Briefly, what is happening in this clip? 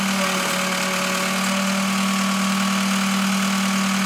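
Backhoe engine running steadily at one constant pitch.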